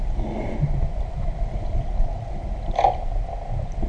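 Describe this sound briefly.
Muffled underwater noise from a GoPro in its waterproof housing: a low rumble and gurgling with a steady hum.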